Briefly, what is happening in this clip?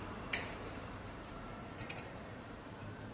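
Small sharp clicks of a lock pick and turning tool working inside a car door lock cylinder.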